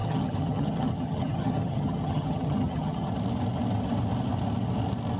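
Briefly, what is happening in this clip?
Heavy engine of a pulling vehicle running loud and steady.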